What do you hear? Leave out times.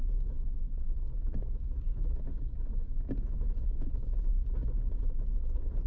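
A Jeep crawling slowly over a bumpy dirt trail: a steady low engine and drivetrain rumble, with frequent knocks and rattles as the wheels drop over ruts and rocks.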